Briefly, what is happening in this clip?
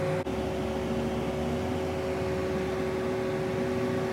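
A motor running steadily with a whining hum.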